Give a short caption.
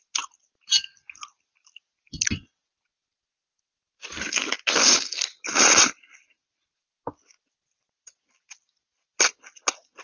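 Close-miked chewing and crunching of crispy fried chicken.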